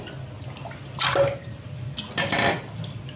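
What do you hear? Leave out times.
Water splashing and dripping as handfuls of soaked seeds are lifted from a steel bowl of water and dropped into a steel pot, in several separate, irregular splashes.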